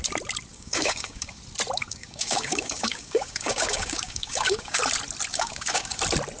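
Shallow muddy water splashing and plopping irregularly as it is churned close by, two or three quick splashes a second.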